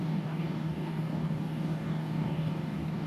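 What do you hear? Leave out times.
Light aircraft's piston engine and propeller running steadily in flight, heard from inside the cabin, a loud hum at one unchanging pitch.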